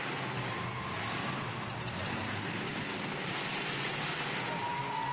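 Square-body SUV's engine running under throttle as it drives a dirt obstacle course, heard as a loud, steady din that echoes in an indoor arena. A thin, high whine joins near the end.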